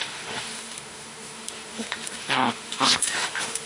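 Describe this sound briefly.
Maltese dog play-fighting with a person's hand, making short dog noises and biting sounds in irregular bursts.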